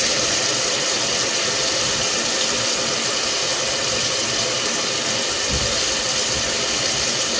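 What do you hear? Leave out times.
A steady, even rushing hiss with no clear source.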